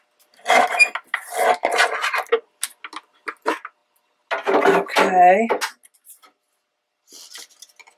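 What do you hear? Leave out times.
Plastic paper trimmer being used and moved aside.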